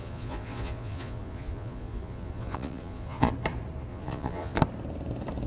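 A sleeping French bulldog snoring softly, the rasping breath of a flat-faced breed. Sharp clicks cut through it, the loudest about halfway through and a quick double click about a second later.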